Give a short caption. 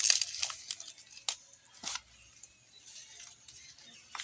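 Styrofoam being broken apart by hand: scattered crunching and crackling.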